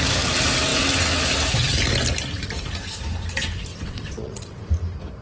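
Kitchen tap running into a plastic tub of masoor lentils in a stainless steel sink, filling it with water. The flow stops about one and a half seconds in, followed by a few faint knocks and rattles as the lentils are stirred in the tub.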